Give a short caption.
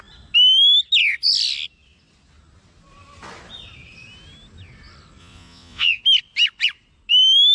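Oriental magpie-robin singing.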